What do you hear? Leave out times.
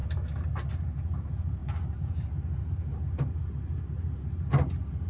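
Pickup truck engine idling with a steady low hum, with a few scattered metallic clinks and rattles as heavy chains are unhooked from the fifth-wheel hitch.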